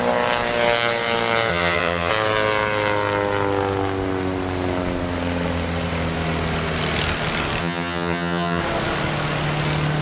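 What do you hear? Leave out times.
Pitts aerobatic biplane's piston engine and propeller droning during aerobatic manoeuvres.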